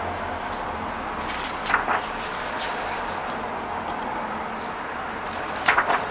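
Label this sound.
book pages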